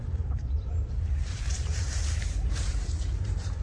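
Grass and wild strawberry leaves rustling as a hand moves through them, in soft swishes that are strongest around the middle, over a steady low rumble.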